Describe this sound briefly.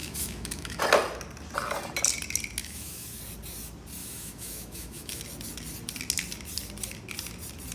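Aerosol spray paint cans.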